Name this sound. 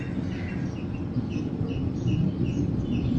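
bird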